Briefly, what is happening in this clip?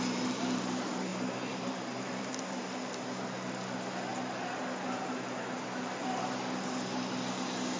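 Ride-on floor scrubber running with a steady motor hum as it drives over a wet stone floor.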